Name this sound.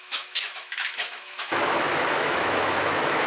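nail gun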